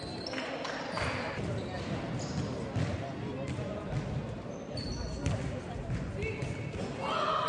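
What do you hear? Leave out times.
A basketball bouncing repeatedly on a hardwood gym floor during play, mixed with players' shouts echoing in a large hall.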